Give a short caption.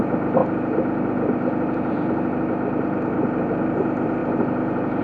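A steady mechanical hum made of many even tones, unchanging throughout, with a faint irregular crackle over it.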